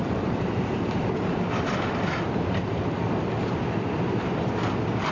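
Fire engine's diesel running at pumping speed, a steady low drone that supplies the charged hose line. A few faint scrapes come through, from a firefighter's tool working debris in the dumpster.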